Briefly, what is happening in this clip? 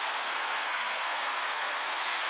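Category 5 hurricane wind and driving rain: a loud, steady rush of noise that does not let up.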